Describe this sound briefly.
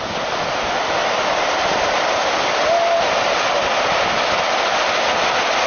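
Surf breaking and washing up a sandy beach, with wind buffeting the microphone.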